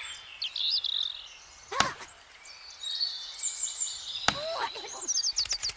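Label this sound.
axe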